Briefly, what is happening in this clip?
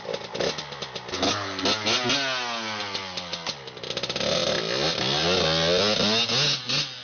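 2021 Husqvarna TC 85 single-cylinder two-stroke dirt bike engine, running with a cracked reed petal.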